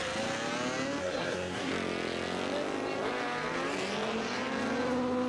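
Several classic racing motorcycles passing at speed, their engines' pitch rising and falling as they go by.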